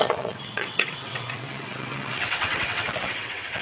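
Small single-cylinder diesel engine running with a steady low hum that turns into a fast, even chugging near the end; two sharp knocks, at the start and about a second in.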